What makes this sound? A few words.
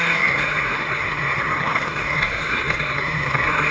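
snowmobile engine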